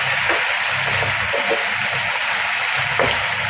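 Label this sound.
frying pan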